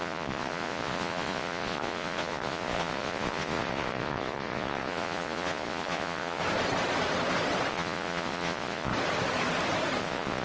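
Steady rushing outdoor background noise, with a few faint short clicks scattered through it.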